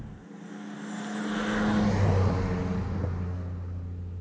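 The E30 M3's swapped-in S55 twin-turbo inline-six running, a steady engine note, with a rush of noise that swells to a peak about two seconds in and then fades.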